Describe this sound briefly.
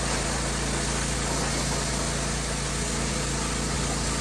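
Gas-engine pressure washer running steadily under load, its high-pressure water jet hissing against vinyl siding.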